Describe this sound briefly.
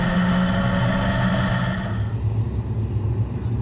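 Dirt-track race car engine running at high revs.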